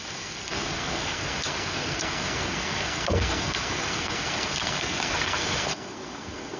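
Rain falling steadily, with scattered sharp drip ticks and one louder knock a little after three seconds in. The rain noise falls away sharply near the end.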